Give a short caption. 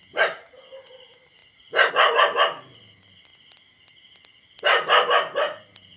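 A dog barking.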